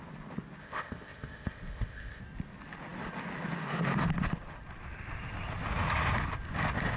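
Handling and casting of a spinning rod and reel: scattered light clicks, a louder swish about four seconds in, and a rustling swell about six seconds in.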